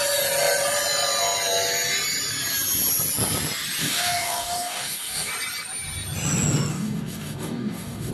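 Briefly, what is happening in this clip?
An angle grinder whines against the rusted steel body of a 1977 Vespa scooter.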